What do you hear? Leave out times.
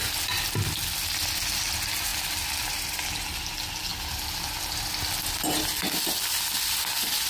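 Onion, ginger-garlic paste and a dried red chilli sizzling in hot oil in a steel kadai, being fried until they turn brown.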